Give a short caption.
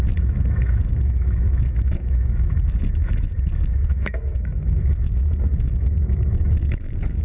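Wind noise buffeting the microphone of a bicycle-mounted action camera while riding over asphalt, with frequent small knocks and rattles from bumps in the pavement.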